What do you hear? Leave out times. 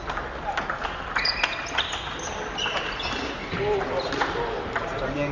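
Table tennis balls clicking off bats and bouncing on tables during rallies, at this table and the neighbouring ones.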